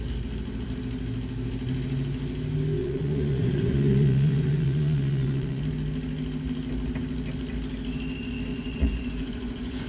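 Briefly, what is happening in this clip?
Datsun roadster race car's four-cylinder engine idling, heard from the cockpit.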